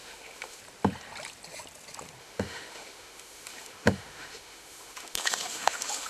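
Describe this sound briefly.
Canoe paddle strokes.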